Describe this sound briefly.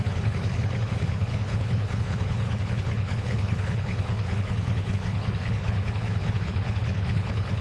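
Engines of a line of American cars idling as they creep forward at walking pace: a steady low rumble with no revving.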